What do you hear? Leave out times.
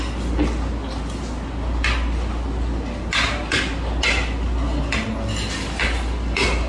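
Metal utensils clicking against a ceramic bowl: about a dozen irregular sharp taps.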